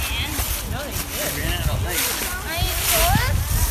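Footsteps shuffling through a thick layer of dry fallen leaves, the leaves rustling with each step about once a second. Faint, indistinct voices of the walkers are heard under the rustling.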